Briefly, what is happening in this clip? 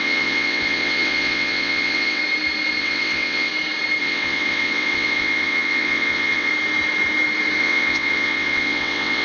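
Zigmund & Shtain ZMG-010 electric meat grinder running steadily under load, forcing minced meat through its sausage-stuffing nozzle. A very loud, even motor whine with a high steady tone.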